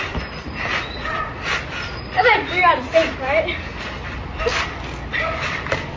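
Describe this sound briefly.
Indistinct voices over repeated knocks and thumps from a boy bouncing on a trampoline and shooting a basketball at its net-mounted hoop.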